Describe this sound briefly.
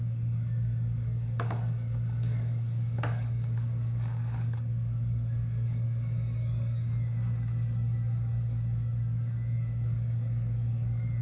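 Steady low hum at one pitch, with a few faint clicks from small plastic camera parts and a cable being handled.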